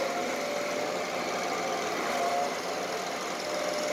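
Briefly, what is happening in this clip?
Stump grinder running, its toothed cutter wheel chewing into a tree stump and throwing wood chips, a loud continuous grinding over the engine. The engine note sags and recovers several times as the wheel bites into the wood.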